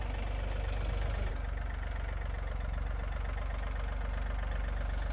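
A large engine idling close by, with a steady low drone and an even pulse; its tone shifts slightly about one and a half seconds in.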